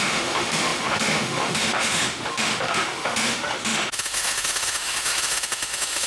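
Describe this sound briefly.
Mechanical power hammer pounding red-hot steel held between its dies.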